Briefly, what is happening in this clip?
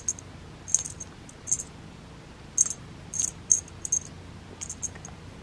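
A cat rubbing its face along the rod of a wand toy.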